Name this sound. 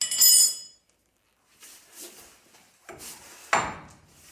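hammer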